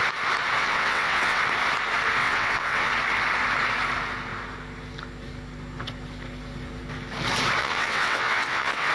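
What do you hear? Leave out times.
Audience applauding.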